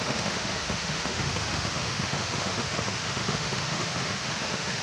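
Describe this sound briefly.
Steady rain falling on forest foliage: an even hiss that does not let up.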